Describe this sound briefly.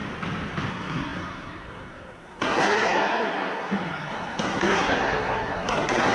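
Squash ball struck by rackets and hitting the court walls during a rally.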